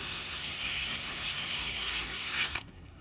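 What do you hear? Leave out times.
Cordless drill boring a rivet hole into a sailboat's metal boom, running at a steady speed.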